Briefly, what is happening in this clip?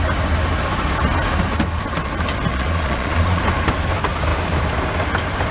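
The Bug, a small 15-inch-gauge steam locomotive, running with steady rail clatter and motion noise right at the microphone.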